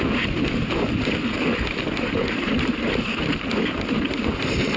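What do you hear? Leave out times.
Dog-sled runners sliding over packed snow, with boots crunching in the snow as the musher pedals and runs behind the sled.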